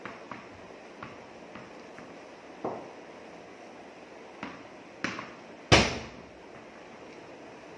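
Tennis ball bouncing on a hard tiled floor and knocking against a cricket bat in gentle defensive shots. A scattering of sharp knocks, with one much louder crack about five and a half seconds in that rings briefly in the room.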